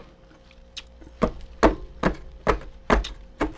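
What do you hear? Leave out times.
Crunching of fluffy freezer frost being scooped with a spoon and eaten, in quick runs of sharp, crisp crunches.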